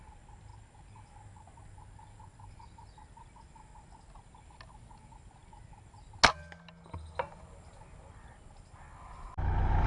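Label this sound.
rifle shot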